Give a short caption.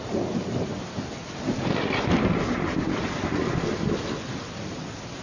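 Steady rain with rolling thunder.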